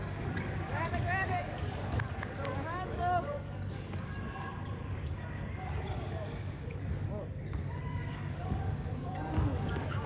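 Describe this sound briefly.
Basketball being dribbled and bounced on a hardwood gym floor during live play, mixed with players and spectators calling out in a large, echoing gym, over a steady low hum.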